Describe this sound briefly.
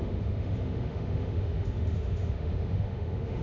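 Glass passenger lift in a metro station.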